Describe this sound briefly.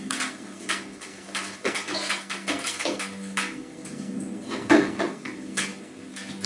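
A utensil scraping and tapping in a frying pan as eggs are stirred and fried.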